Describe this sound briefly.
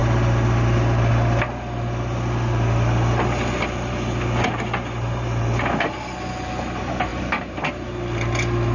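JCB 3DX backhoe loader's diesel engine running steadily under load as the backhoe digs and dumps soil, with scattered knocks and clanks from the bucket and arm.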